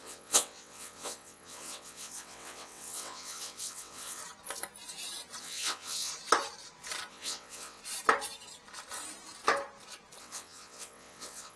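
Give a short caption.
Irregular metallic clicks and clinks as a metal hook tool knocks and scrapes against the porcelain inside a toilet's trap and the coffee spoon lodged there.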